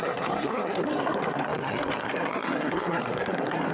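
Steady wind rush on the microphone mixed with a rapid patter of small knocks and rattles from a bicycle riding over a bumpy, uneven road surface.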